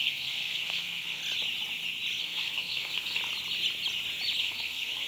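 A large flock of young broiler chicks peeping: a dense, continuous chorus of many overlapping high chirps, with a faint steady low hum underneath.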